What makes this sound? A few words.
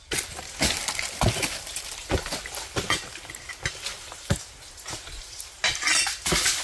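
water drip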